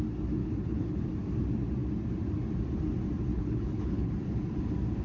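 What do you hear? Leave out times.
Cabin noise of a Boeing 757-200 landing, heard from a window seat over the wing: a steady low rumble.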